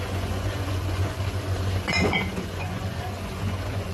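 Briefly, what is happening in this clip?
Pot of chop suey vegetables simmering in their sauce, over a steady low hum.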